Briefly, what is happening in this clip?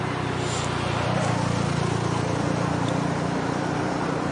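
A motor vehicle passing by.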